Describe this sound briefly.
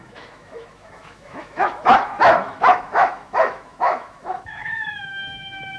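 A dog barking: a quick run of about eight barks.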